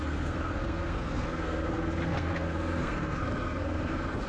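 Boat engine running steadily under way, a constant low drone.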